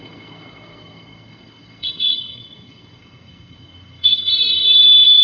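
Vehicle horn honking: two short toots about two seconds in, then a longer, louder blast near the end.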